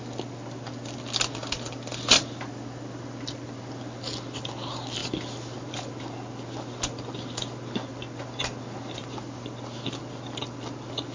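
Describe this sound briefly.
Close-up crunching and chewing of a whole air-fried capelin (shishamo), eaten head to tail, with scattered sharp crunches.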